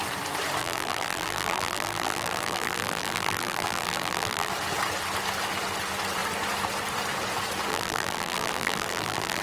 Focus on water, bells at 5, people talking nearby.
Tech Note : Sony PCM-D100 internal microphones, wide position.